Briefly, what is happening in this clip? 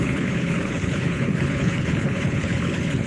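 The engine of a freshly repaired boat running steadily as the boat moves under way, a constant low hum with the rush of water and wind over it.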